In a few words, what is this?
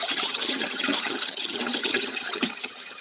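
water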